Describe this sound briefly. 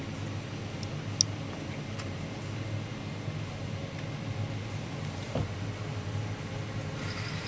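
A steady low mechanical rumble, like a motor running.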